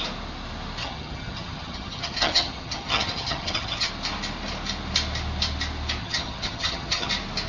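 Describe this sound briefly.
Irregular small clicks and taps of hands working on the gas water heater's control valve and wiring.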